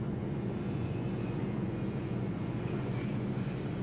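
Steady drone of a boat's engine running at an even speed, holding one pitch.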